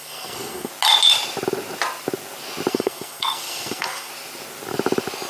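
Metal spoon scooping mustard from a stainless-steel bowl into a small glass jar: a few sharp clinks of spoon on glass and metal, about a second in, midway and at the end, with runs of quick soft taps and scrapes between them.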